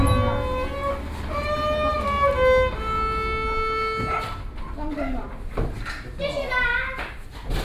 Guangming Rd., Fangyuan Township - in the Small village
in the Small village, Children are practicing the violin, Traffic Sound, Zoom H4n+ Soundman OKM II, Best with Headphone( SoundMap20140104- 2b )
Fangyuan Township, Changhua County, Taiwan, 4 January 2014